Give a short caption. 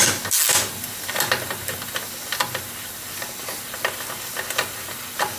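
Scattered knocks and clicks of a plastic engine top cover being fitted and clipped onto the shroud.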